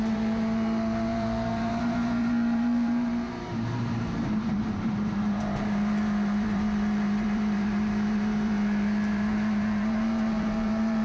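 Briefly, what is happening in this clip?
Citroën Saxo race car's four-cylinder engine running hard, heard from inside the cabin. Its pitch climbs slowly and drops sharply several times as gears change.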